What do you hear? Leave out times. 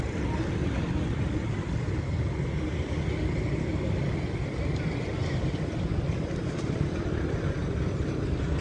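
Steady road-traffic rumble from vehicles on a dusty road.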